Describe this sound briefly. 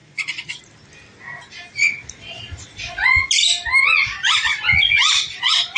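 Rainbow lorikeet calling.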